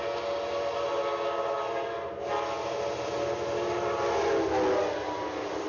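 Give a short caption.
Amtrak passenger train approaching with a rumble.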